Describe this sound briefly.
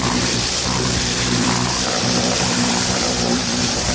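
High-pressure plunger-pump car washer running: a steady pump hum under the hiss of the water jet.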